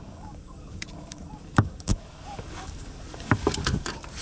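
Several sharp knocks and taps on a small boat as a freshly caught giant freshwater prawn is handled, mostly in the second half. Under them runs a faint steady background with small repeated chirps.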